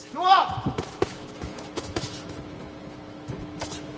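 A few sharp thuds of boxing gloves landing during an exchange of punches, spread out about a second apart, over a steady low hum. A brief voice sounds about half a second in.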